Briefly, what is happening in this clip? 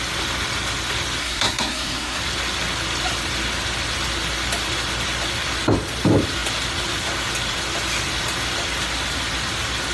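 Rabbit pieces sizzling as they sauté in butter in a pot, a steady hiss, with scattered sharp clinks of metal tongs against the pot.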